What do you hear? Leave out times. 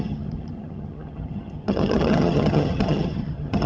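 Aerial firework shells bursting.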